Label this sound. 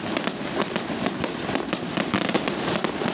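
fireworks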